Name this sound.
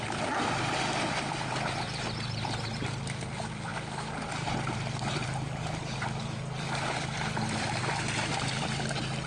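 dog splashing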